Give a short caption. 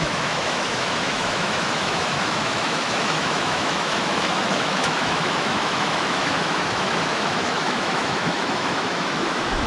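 Mountain creek rushing over rocks.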